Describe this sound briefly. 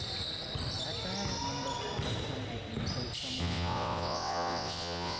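A basketball being dribbled on a hardwood gym floor during live play, with players and spectators shouting, all echoing in a large gymnasium.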